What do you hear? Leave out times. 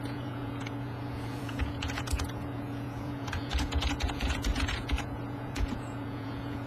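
Carolina wren pecking at mealworms and seed on a feeder tray.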